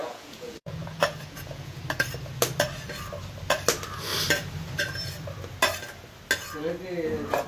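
Metal spoon clinking and scraping against a frying pan, stirring chopped onions in hot oil, with a light sizzle. The knocks come irregularly, several a second at times.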